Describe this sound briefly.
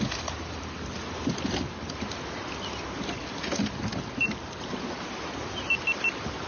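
Shallow stream water running steadily, with scattered soft slaps and knocks as fish flop on wet rock and are handled out of a cast net into a plastic crate.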